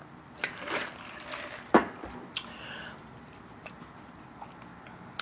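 Close-up eating sounds: a sip through a drinking straw, then a sharp knock a little later, followed by faint wet mouth clicks and smacks while chewing a slider burger.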